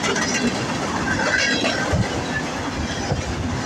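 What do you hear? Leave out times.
Freight cars of a long Canadian National mixed-freight train rolling past close by. Their steel wheels run on the rails in a continuous rumble, with irregular knocks and swells of noise.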